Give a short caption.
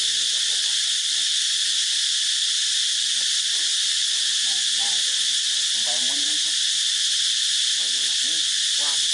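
Steady, high-pitched insect chorus droning without a break, with faint, short, wavering calls scattered beneath it.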